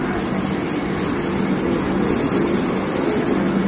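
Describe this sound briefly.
Vande Bharat Express electric trainset running past.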